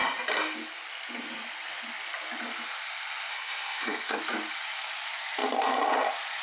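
Batter-coated potato sticks deep-frying in hot oil in a wok, a steady sizzle, on their second fry until crisp. A metal slotted spoon knocks sharply against the wok twice near the start, and there is a louder clatter about five and a half seconds in as a spoonful of fried potatoes is tipped onto a plate.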